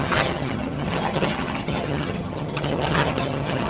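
Stiff butcher paper crinkling and rustling in bursts as a wrapped barbecue order is pulled open by hand, over the steady din of a busy dining room.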